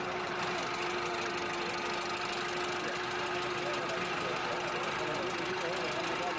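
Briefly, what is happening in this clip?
WD motor plough's engine running under load as it pulls its plough through a stubble field.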